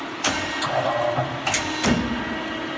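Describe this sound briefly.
Hyundai KIA SKT 21 LMS CNC lathe: three sharp clunks, the last the loudest, with a short mechanical whir between the first two, over the machine's steady hum.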